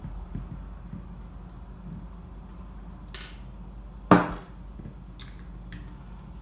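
Small handling sounds of taking screws out of a laptop hard-drive bracket: a light tick a little past the middle, then one sharp knock with a short ring as a screw and a screwdriver are set down on a wooden tabletop.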